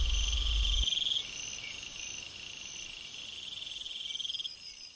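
Crickets chirping in repeated trilling pulses, a night ambience, with a low rumble underneath that stops about a second in; the chirping grows fainter about one and a half seconds in.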